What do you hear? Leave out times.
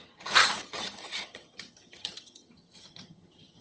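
Clear zip-lock plastic bags holding a Mechanix construction kit's metal and plastic parts crinkling as they are handled, with the small pieces inside clicking together.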